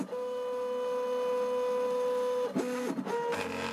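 Small homebuilt CNC router milling a plastic enclosure. Its stepper motors give a steady, loud whine as the cutter feeds along. The whine dips in pitch and climbs back at the start and again about three seconds in, as the axes change speed.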